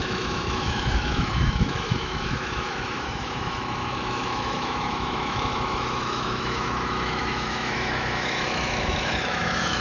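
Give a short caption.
Small engine running steadily, a portable generator on the job site.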